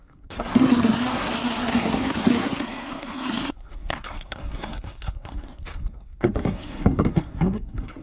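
A loud rush of water lasting about three seconds, starting and stopping sharply, followed by scattered light knocks and clatter.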